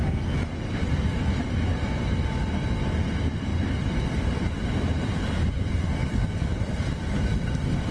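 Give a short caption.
Freight train wagons rolling past on steel rails, flat and container wagons of a long intermodal train: a loud, steady rumble and clatter of wheels over the track, with a faint high tone that comes and goes.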